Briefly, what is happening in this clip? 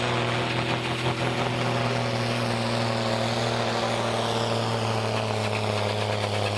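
Fiat 1580 tractor's diesel engine running hard under full load while pulling a heavy sledge, with a steady, loud note.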